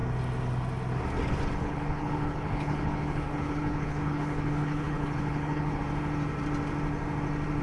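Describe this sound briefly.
Diesel farm machinery engine running steadily, heard from inside the cab.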